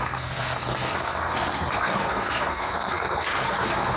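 Chicken and bitter gourd broth boiling hard in a pan: a steady bubbling.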